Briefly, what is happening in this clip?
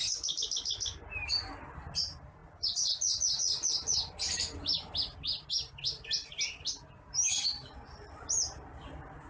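Branjangan apung (titimplik), a small ground-dwelling field songbird, singing in bursts of rapid, high chirps and trills. The phrases vary and are separated by short pauses.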